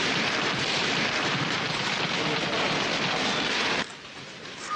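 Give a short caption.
Boxing-gym din from a film soundtrack.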